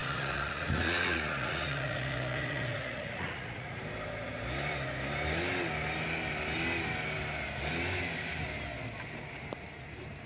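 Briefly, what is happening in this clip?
Truck and car engines running at a queue of waiting vehicles: a steady low hum.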